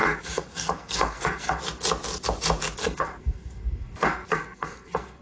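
Santoku-style knife chopping diced onion on a wooden cutting board in quick, even strokes, about four to five a second. The chopping pauses briefly a little past two and a half seconds in, then goes on through garlic cloves.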